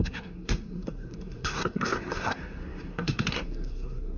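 A small plastic colorant jar and plastic measuring spoon being handled: scattered light clicks and taps, with a denser scraping rustle in the middle as the jar is opened, and a few more clicks near the end.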